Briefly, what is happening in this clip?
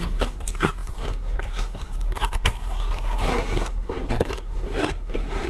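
Hard frozen crushed ice being bitten and chewed close to the microphone.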